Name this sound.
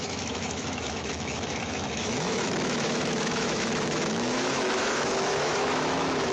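race car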